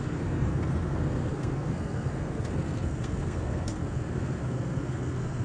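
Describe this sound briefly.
Ford 6.0 Powerstroke V8 turbo-diesel pickup heard from inside the cab while driving.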